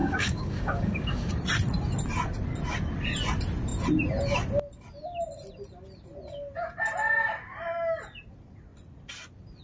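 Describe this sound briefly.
A potato being peeled against a bonti, a curved blade fixed upright on a wooden base.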